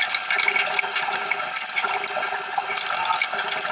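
Spoon stirring thick, simmering phirni (milk and ground rice) in a steel pan: faint wet, sticky clicking and bubbling.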